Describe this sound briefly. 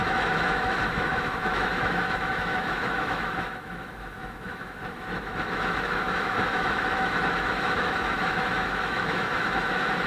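Motorcycle engine running steadily under way, with wind and road noise.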